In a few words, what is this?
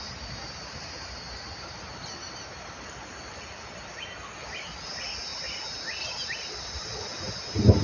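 wind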